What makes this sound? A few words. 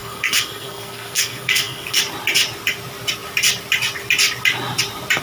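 spray bottle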